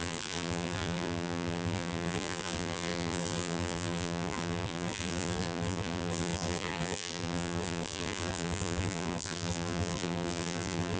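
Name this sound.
paper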